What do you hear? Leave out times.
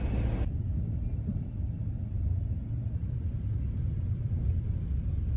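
Steady low rumble of a city bus running through traffic, heard from inside the cabin.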